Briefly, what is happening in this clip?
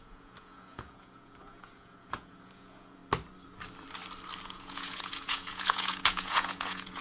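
Foil wrapper of a trading-card pack being torn open and crinkled.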